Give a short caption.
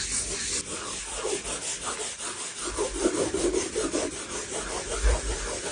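Cotton-wool swab rubbing faintly back and forth over the paint surface of an oil portrait on canvas, wiping on diluted conservation soap to lift the last dirt and paint residue.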